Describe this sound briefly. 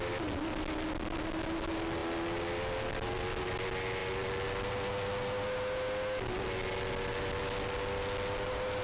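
Kawasaki ZX-10R inline-four motorcycle engine driving a sports racer at full throttle.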